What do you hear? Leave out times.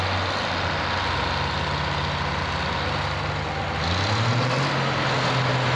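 Twin Detroit Diesel 6-71 two-stroke diesel engines of a Euclid TC-12 crawler dozer, held at high revs while the dozer pushes dirt into a stockpile.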